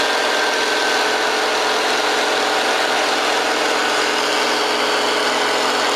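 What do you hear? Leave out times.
Crawler dozer's diesel engine running loud and steady.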